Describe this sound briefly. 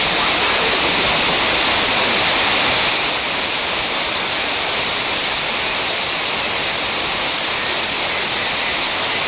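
Software-defined radio receiver on the 2 m band in sideband mode, putting out a steady hiss of band noise with a few faint drifting whistles of carriers.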